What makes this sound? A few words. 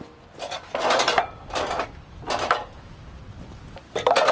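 dishes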